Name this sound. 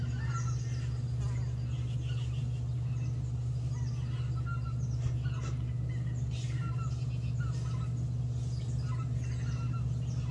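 birds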